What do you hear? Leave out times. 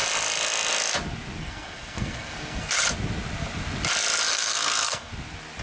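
A power tool run in bursts.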